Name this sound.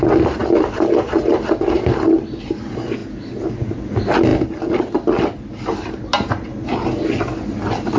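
spatula stirring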